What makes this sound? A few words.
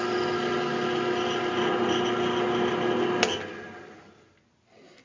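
drill press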